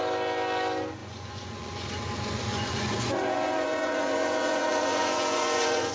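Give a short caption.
Diesel locomotive air horn sounding five long blasts for a grade crossing, each a steady chord of several notes, over a steady low rumble.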